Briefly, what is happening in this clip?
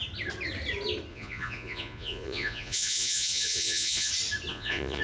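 Young ducks and chickens chirping and peeping continuously as they feed together from a bowl.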